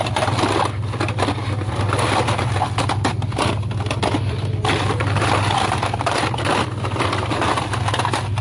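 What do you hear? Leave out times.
Plastic blister packs of die-cast toy cars on cardboard backing cards crinkling and clacking against each other as they are flipped through one after another on a pegboard hook, over a steady low hum.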